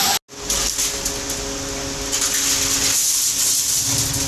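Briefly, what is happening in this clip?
Belt-driven, electric-motor workshop machinery working steel rod stock runs steadily, giving a continuous whirring hiss over a steady hum.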